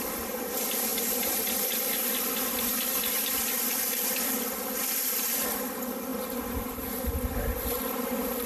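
A swarm of honeybees in flight, filling the air with a dense, steady buzzing hum. Brief bursts of hiss rise over it near the start and again about five seconds in.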